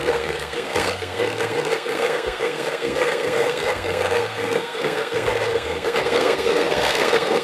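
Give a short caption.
Electric hand mixer running steadily, its beaters creaming softened butter in a stainless steel bowl for buttercream, with a steady motor hum and irregular scraping and knocking of the beaters against the bowl.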